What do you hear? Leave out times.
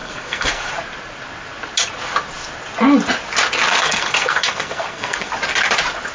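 Crinkling and crackling of a small plastic Warheads candy wrapper being handled and opened.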